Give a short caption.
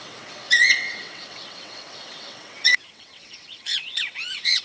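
Guira cuckoo calling: several separate phrases of high whistled notes, some rapidly repeated.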